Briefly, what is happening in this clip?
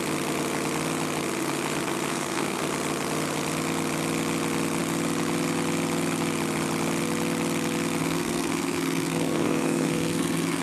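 An engine idling steadily.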